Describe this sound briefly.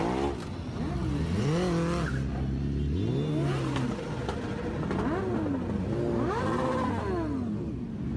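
Sport motorcycle engines being revved again and again in short blips, each one a quick rise and fall in pitch, some overlapping as more than one bike revs at once.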